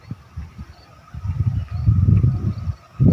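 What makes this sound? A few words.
wind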